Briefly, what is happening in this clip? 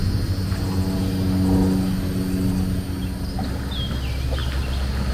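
Outdoor ambience.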